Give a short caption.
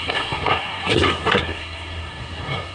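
Hands working the plastic top and fittings of a car's in-tank fuel pump assembly: a few short clicks and knocks.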